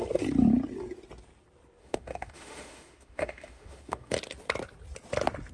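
Elephant seals mating: a low, rough seal call about a second long right at the start, then scattered short knocks and slaps as the two heavy bodies shift against each other.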